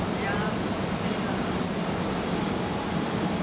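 EF64 1000-series electric locomotive standing at the platform with its machinery running: a steady low hum under an even rumble, with people talking nearby.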